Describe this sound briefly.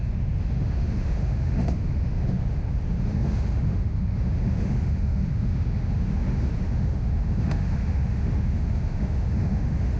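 DN iceboat runners hissing over smooth ice at speed, with wind buffeting the boat-mounted camera's microphone: a loud, steady low rumble, with a few faint ticks.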